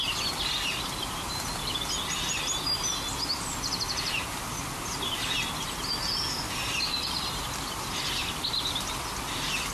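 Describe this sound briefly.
Small birds chirping and singing in short, repeated trills and calls, over a steady background hiss.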